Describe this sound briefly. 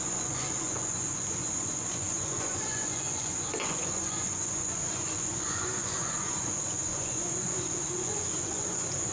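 A steady high-pitched insect trill that does not change.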